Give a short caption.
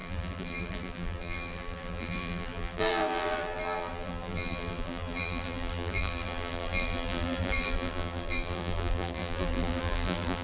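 CSX freight train passing close by: the diesel locomotive's low rumble.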